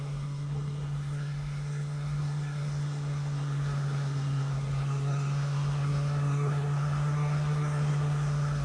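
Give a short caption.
Off-road vehicle's engine running steadily at raised revs, holding one even pitch with no changes, while the stuck Thar is driven out of a deep pit.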